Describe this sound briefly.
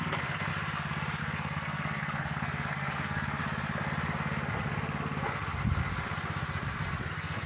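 Mini tiller (cultivator) with a small engine, running steadily as the machine is walked along behind its handlebars.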